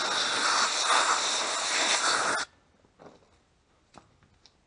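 Compressed air from an air-hose blow gun hissing loudly through a two-stroke quad's Mikuni carburetor to blow out its passages, cutting off abruptly about two and a half seconds in, then a few faint clicks of handling.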